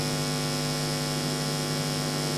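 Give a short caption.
Steady electrical mains hum, a low buzz with many evenly spaced overtones that does not change.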